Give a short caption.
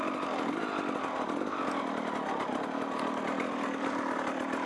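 Off-road vehicle's engine running steadily as it rides along a trail, holding an even pitch.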